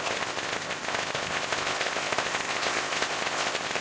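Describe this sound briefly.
Steady rain pattering on an open umbrella held over the microphone.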